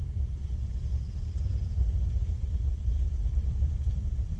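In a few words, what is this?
rumble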